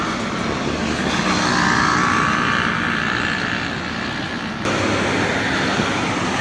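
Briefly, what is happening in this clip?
Highway traffic.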